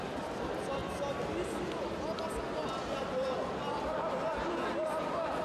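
Spectators in a large sports hall chattering and calling out, many voices overlapping at once with no single clear speaker.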